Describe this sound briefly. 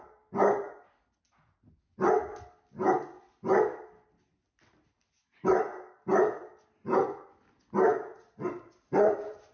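A basset hound barking at a red foil heart balloon, about twenty loud single barks in quick runs with brief pauses between the runs.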